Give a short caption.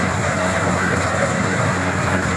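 Delta combine harvester cutting rice, its engine and machinery a steady drone that grows louder as the machine comes closer.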